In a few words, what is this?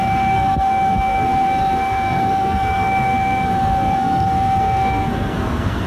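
bullet train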